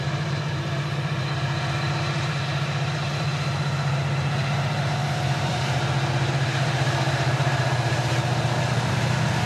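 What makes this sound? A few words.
diesel locomotive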